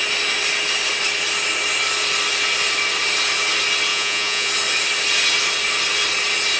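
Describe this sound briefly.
Shopsmith Mark V running as a table saw, cutting through a thin plywood panel.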